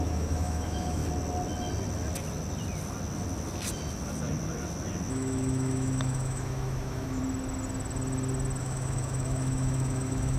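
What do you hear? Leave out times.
Outdoor ambience of insects trilling steadily, with a high, even tone.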